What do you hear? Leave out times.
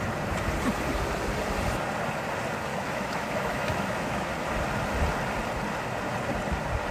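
Steady rush of water and wind from a sailboat under way.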